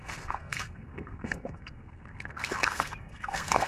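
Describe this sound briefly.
Splashing and sloshing in shallow muddy water as a large catfish is grabbed and handled by hand.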